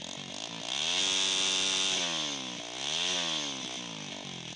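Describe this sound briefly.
TVS Apache RTR 200 4V's 198cc single-cylinder engine running through an exhaust with the dB killer baffle removed: it idles.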